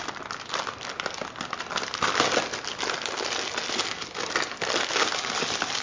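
A shiny plastic wrapper being crinkled and torn off a small toy wand box by hand, in a continuous rapid crinkling.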